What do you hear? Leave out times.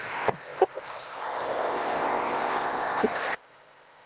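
Steady rushing of wind buffeting the microphone, mixed with lake waves washing on the gravel shore.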